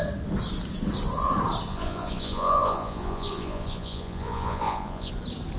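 Small birds chirping: many short, high chirps in quick succession throughout.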